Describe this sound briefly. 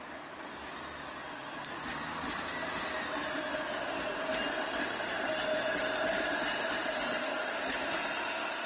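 A Flexity Outlook low-floor electric streetcar pulling away and passing close, its running sound growing steadily louder as it nears.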